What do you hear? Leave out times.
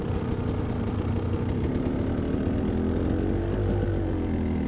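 Dirt bike engine running and being revved while ridden slowly through the woods, its revs rising and falling several times.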